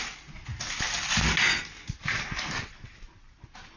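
Plastic wrapping rustling and crinkling as it is handled and pulled off a box, in uneven bursts, the loudest about one and a half seconds in.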